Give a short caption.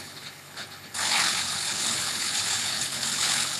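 Hasatsan DP 700 wood chipper driven by a tractor, chipping branches: a steady tractor engine under a loud grinding of wood being shredded.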